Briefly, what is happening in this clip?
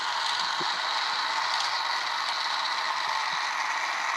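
A battery-operated toy motorcycle race track switched on, its small electric motor and plastic gearing running with a steady whirring, ratcheting clatter.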